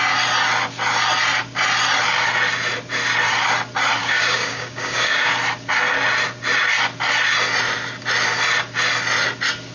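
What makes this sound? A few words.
diamond hone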